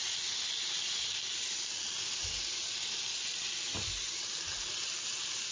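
Chicken breast pieces sizzling on the hot plate of an open electric contact grill, a steady hiss.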